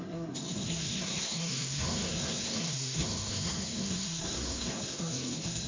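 Hot oil in a wok bursting into a loud sizzle as a whole fish goes in, then frying steadily with an even hiss. The sizzle starts suddenly about half a second in.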